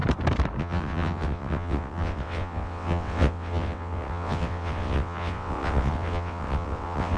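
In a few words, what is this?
race truck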